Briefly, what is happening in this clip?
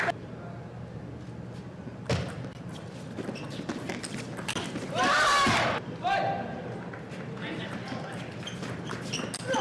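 Table tennis rallies: the plastic ball clicking off rubber paddles and the table in quick exchanges.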